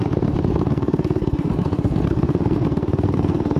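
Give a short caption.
Small mini bike engine running steadily while riding.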